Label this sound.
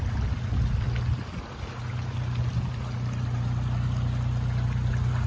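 SUV engine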